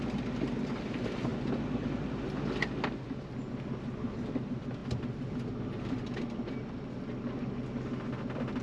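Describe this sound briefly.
Ford Bronco's engine running steadily at crawling speed on a rocky dirt trail, heard from inside the cabin, with a few sharp knocks and rattles as the tyres and body go over rocks.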